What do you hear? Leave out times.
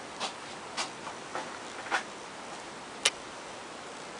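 Scattered light clicks and taps, about eight of them at uneven intervals.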